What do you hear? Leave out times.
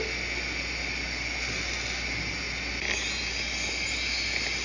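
Pancake sizzling in a nonstick frying pan, a steady hiss.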